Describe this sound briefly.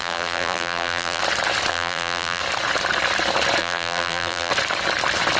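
Whole frogs deep-frying in hot oil in an iron wok: a steady, dense sizzle of bubbling and crackling oil that never lets up.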